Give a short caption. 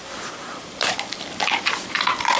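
A beagle crunching and chewing a hard dog biscuit.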